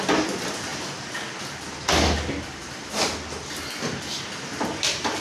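Hands rubbing and pressing on the plastic-film-wrapped front panel of a Gree split air conditioner's wall-mounted indoor unit: a handful of short rustling swishes, the loudest, about two seconds in, with a dull thump.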